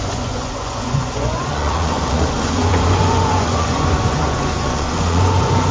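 Outboard motor running under power, a steady low hum that grows stronger about a second in as it pushes the boat onto the launcher cradle.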